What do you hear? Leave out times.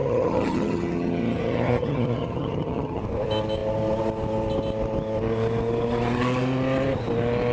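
Yamaha MT-09's inline three-cylinder engine heard from the rider's seat, revving up and easing off several times as the bike accelerates and slows in traffic.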